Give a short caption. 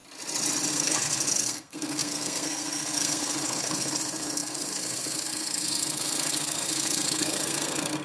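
Wood lathe spinning an alligator juniper blank while a gouge cuts it: a steady motor hum under the harsh hiss of the tool shaving wood in long passes. The cutting stops and starts several times, with short bursts between quieter stretches.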